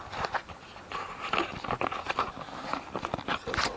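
Handling noise from a hand-held camera being moved about: scattered light clicks and knocks over a faint rustle, mostly from about one and a half seconds in.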